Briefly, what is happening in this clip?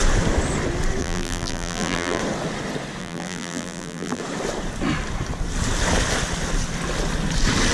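Wind gusting across the microphone over small waves lapping at a lake shore.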